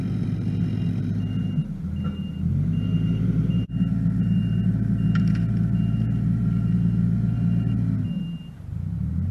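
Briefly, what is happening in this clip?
Kubota R430 articulated wheel loader's turbo diesel engine revving up and down repeatedly as the machine works the grapple and moves.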